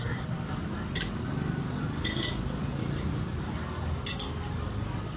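A few light, separate clicks and clinks of small hard objects, the sharpest about a second in, over a low steady background rumble.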